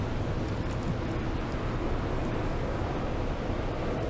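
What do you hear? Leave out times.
Steady low rumble of a small cargo ship's engine as the ship comes slowly in through the harbour entrance, mixed with wind on the microphone.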